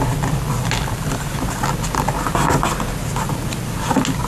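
Origami paper being folded and creased by hand: faint rustling with a few short crisp crackles, two close together in the middle and another near the end.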